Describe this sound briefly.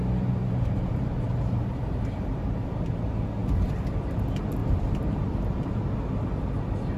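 Car cabin noise while driving: a steady low engine hum and road rumble from the tyres.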